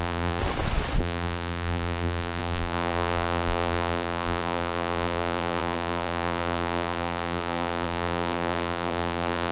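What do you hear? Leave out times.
Heavy rain pouring steadily onto pavement and streets.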